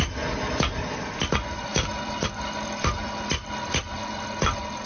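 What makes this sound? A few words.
hammer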